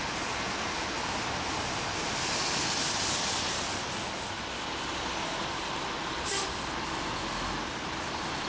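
Steady traffic noise of cars driving along a city street.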